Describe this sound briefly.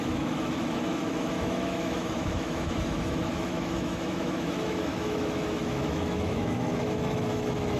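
Self-propelled feed mixer wagon's engine running hard while its front loading cutter mills silage from the bunker face, the pitch rising and falling with the load.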